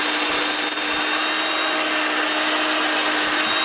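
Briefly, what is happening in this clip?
Cordless drill running steadily with a long thin bit, boring a straight hole lengthwise through a small turned wooden pipe piece.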